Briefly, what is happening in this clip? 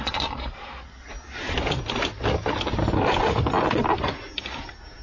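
Irregular clicks, knocks and rustling of hands working under a pickup's dashboard, handling parts and wiring while fitting a trailer brake controller.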